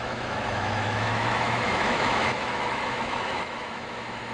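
DC motor and belt-driven spindle of a wood lathe running and spinning up as the speed control is turned up. The whirring grows louder for about two and a half seconds, then drops back a little in two steps.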